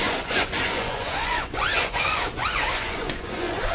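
Foam applicator block rubbing tire dressing onto a rubber tire sidewall: a steady scrubbing with a few short squeaks partway through.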